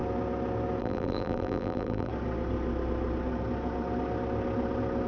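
TYM T574 tractor's diesel engine running steadily at a constant speed.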